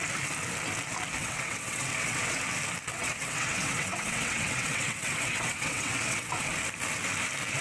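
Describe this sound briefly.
Chicken wings and onions sizzling as they fry in oil in a stainless steel pot. A wooden spoon stirs them, with a few clicks and knocks against the pot.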